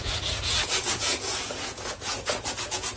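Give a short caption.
Hand-sanding an exterior MDF column edge with a small folded piece of sandpaper.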